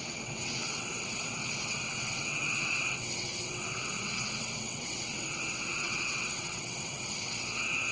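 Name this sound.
frogs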